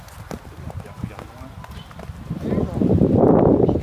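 A pony's hooves thudding on an arena's sand as it canters away, the beats faint and soft. A louder rushing noise builds over the last second or so.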